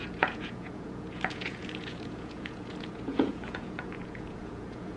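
Black plastic serving spoon scooping chicken tot pie out of a glass baking dish. There are a few sharp clicks of spoon against glass near the start and again around one and a half seconds in, then a duller knock about three and a half seconds in.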